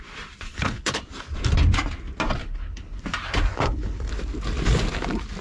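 Sheet-metal access panel of a Trane air handler being pulled off and handled: a series of irregular knocks and clunks with some scraping.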